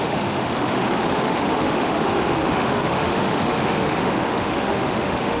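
Ocean surf washing over rocks and shallow water at a sea cave mouth: a steady rushing noise.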